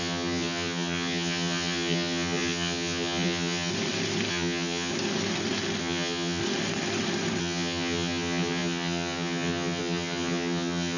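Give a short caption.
Green beans sizzling steadily in hot oil in a nonstick frying pan as they are stir-fried, over a steady low hum.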